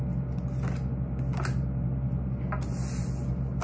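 A deck of tarot cards being shuffled by hand: a few brief card snaps and a short sliding rustle near the end, over a low steady hum.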